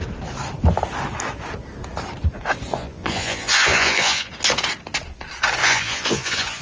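Pages of a hardcover picture book being turned by hand: soft paper rustling and rubbing with small clicks, the loudest swish of a page about three and a half seconds in.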